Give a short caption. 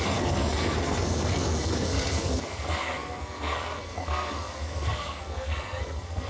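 OO gauge model train running on the layout's track: a steady motor hum and rumble of wheels on rail, with clicks as the wheels pass over rail joints.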